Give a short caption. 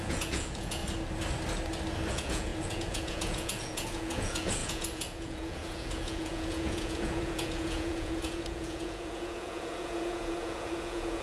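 Tatra T4D tram and B4D trailer running along the track, heard from inside at the rear window.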